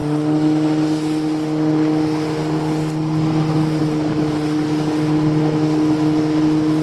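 Outboard motor of a small fishing boat running at a steady cruising speed under way, with an even, unchanging engine note over water and wind noise. It starts abruptly just after the beginning and cuts off abruptly just before the end.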